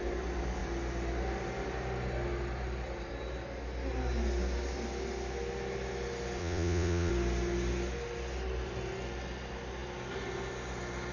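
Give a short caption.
Liebherr R 936 crawler excavator running under load.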